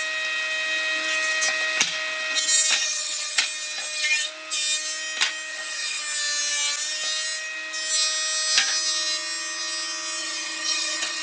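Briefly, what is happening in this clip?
Thickness planer running as rough wood boards feed through it: a steady motor hum and whine under the hiss of the cutterhead shaving the boards. The pitch of the hum jumps abruptly a few times.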